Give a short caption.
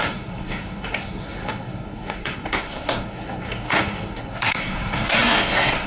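Hand-press food chopper chopping onions.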